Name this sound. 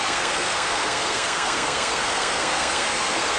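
spa spillover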